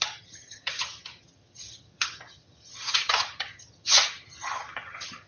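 Protective cover sheet being peeled back off the adhesive of a diamond-painting canvas: faint, irregular crackles and rustles of the sheet lifting away from the glue.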